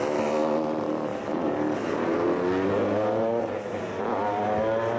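Classic racing motorcycle engine revving hard as the bike approaches, its pitch climbing, dropping back and climbing again.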